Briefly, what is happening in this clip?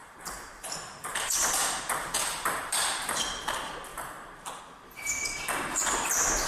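Table tennis rally.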